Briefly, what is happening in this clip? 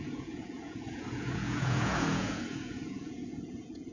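Motorcycle engine running.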